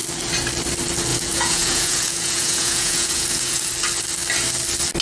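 Chopped onion, green chillies and red capsicum sizzling as they are sautéed in oil on a tawa, stirred with scraping strokes. A sharp knock on the pan comes about five seconds in, after which the sizzle is quieter.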